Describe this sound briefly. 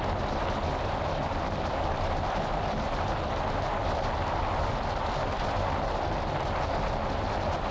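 Steady wind rushing and buffeting over the microphone of a camera mounted on the hood of a moving car, with the low drone of tyres and engine underneath.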